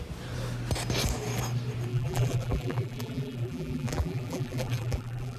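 SMC U42 ceiling fan running with a steady low motor hum, mixed with scattered sharp clicks and rubbing.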